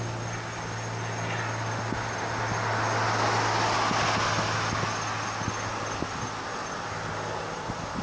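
Crickets chirping in a steady high trill over a steady low hum, while a broad rushing noise swells to a peak about three to four seconds in and then fades away.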